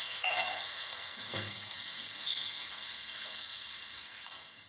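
Potatoes and peas frying in a steel kadhai, sizzling and fading as water is poured into the hot pan. A sharp metal clink sounds about half a second in, and a softer knock about a second later.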